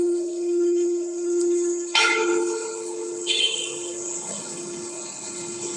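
Large brass temple bell, rung by pulling its chain, humming as it dies away, its tone swelling and fading in slow pulses. It is struck again, more lightly, about one and a half seconds in, and rings on more faintly to the end.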